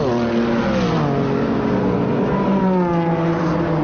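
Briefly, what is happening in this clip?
Several track cars' engines revving hard as they accelerate down the circuit's main straight.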